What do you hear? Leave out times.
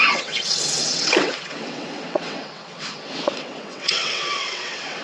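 Shallow river water trickling, with several sharp clicks from hands working a fishing rod and reel, and a few short bird chirps.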